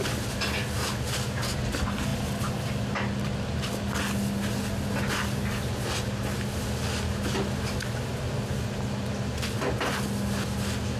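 Pork cutlets being breaded by hand: scattered soft pats, clicks and rustles as they are dipped in beaten egg and pressed into panko crumbs in a metal tray, with a small cluster of knocks a little after ten seconds. A steady low hum runs underneath.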